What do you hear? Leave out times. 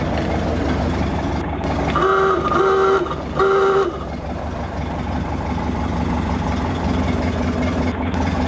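1930 Ford Model A's four-cylinder flathead engine idling steadily.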